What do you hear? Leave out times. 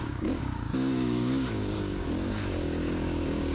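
Dirt bike engine heard from the bike being ridden, revving up and down over and over as it is ridden off-road, with a few brief throttle lifts between surges.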